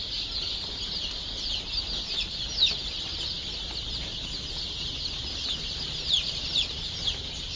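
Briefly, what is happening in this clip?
Hundreds of desi chicks peeping together in a brooder: a dense, steady high-pitched chorus.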